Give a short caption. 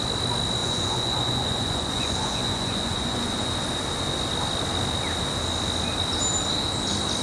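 Insects trilling in one steady, unbroken high note.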